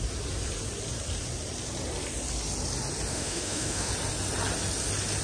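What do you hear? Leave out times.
Steady outdoor hiss of an approaching storm, with a low rumble underneath.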